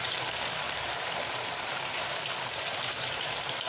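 Sabudana vada (sago and potato patties) deep-frying in very hot oil, freshly dropped in: a steady, dense sizzle and crackle of bubbling oil.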